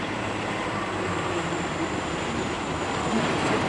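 Semi truck's diesel engine running hard under load as it drags a pulling sled, loud and steady, swelling a little near the end.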